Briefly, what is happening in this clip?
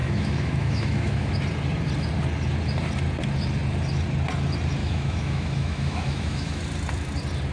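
Hands working olive oil into raw Cornish hens on a metal sheet pan, with a few sharp clicks or taps.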